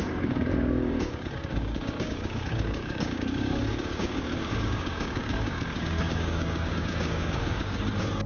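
KTM XC-W enduro dirt bike engine on the throttle, its pitch rising and falling as the revs change, with a few short knocks mixed in.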